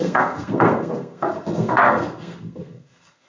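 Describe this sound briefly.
Wood scraping and creaking in several uneven strokes.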